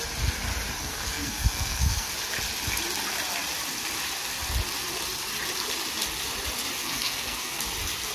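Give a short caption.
Steady rush of flowing water.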